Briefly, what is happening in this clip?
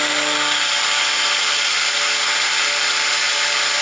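Stick blender running steadily, submerged in a bucket of soap-making oils and blending powdered colloidal oatmeal in so that no lumps remain.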